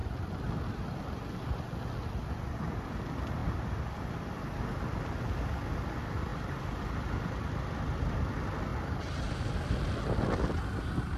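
Wind buffeting the microphone on a moving motorcycle: a steady low rumble of rushing air that grows louder near the end.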